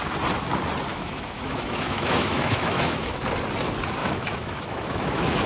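Plastic poly tarp being pulled back and dragged over dead leaves, a continuous crinkling rush that stops near the end.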